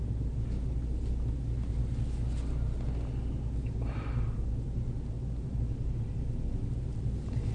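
Steady low hum, with one brief, faint, softer sound about three and a half seconds in.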